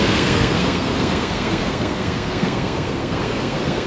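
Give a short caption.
Ocean surf washing against a rocky shore, with wind noise on the microphone: a steady rushing noise.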